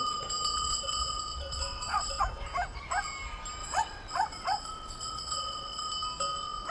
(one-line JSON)
{"title": "Montargil, Ponte de Sor Municipality, Portugal - goats and dogs-alentejo", "date": "2012-04-14 11:30:00", "description": "Goat bells and dogs barking, Foros do Mocho, Montargil, mono, rode NTG3 shotgun, Fostex FR2 LE", "latitude": "39.07", "longitude": "-8.13", "altitude": "121", "timezone": "Europe/Lisbon"}